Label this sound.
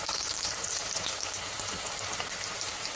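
frying food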